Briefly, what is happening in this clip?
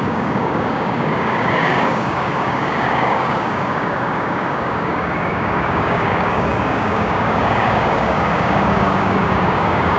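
Four jet engines of an Airbus A380 running at taxi power.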